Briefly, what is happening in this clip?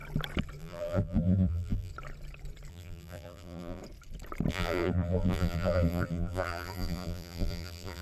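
Water rushing and bubbling around an underwater camera as it is towed, full of small crackles.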